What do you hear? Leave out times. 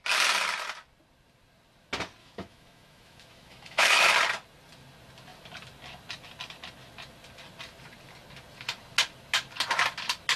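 Cordless power drill converted to run on a supercapacitor bank.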